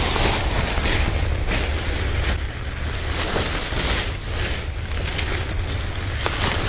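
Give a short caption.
Nylon paramotor wing fabric rustling and crinkling as the wing is pulled across the grass and gathered up, in uneven swells over a steady low rumble.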